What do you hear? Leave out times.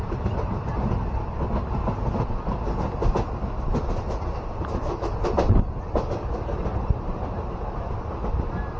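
Passenger train coach running at speed, with a steady rumble of wheels on the rails, heard from an open doorway. A few sharper clacks stand out.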